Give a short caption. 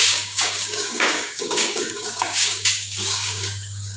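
Metal ladle stirring and scraping through frying onion-tomato masala in a metal cooking pot, the wet masala sizzling and squelching.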